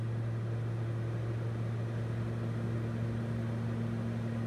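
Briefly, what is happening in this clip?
Steady cockpit drone of a Beechcraft King Air 200's twin PT6A turboprops in cruise flight, a constant low hum over engine and air noise.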